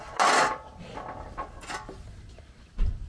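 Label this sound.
knife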